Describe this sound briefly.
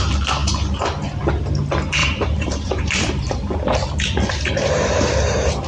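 Close-up eating sounds: a hand mixing rice and beef curry on a steel plate, and chewing, heard as a quick string of short clicks and smacks.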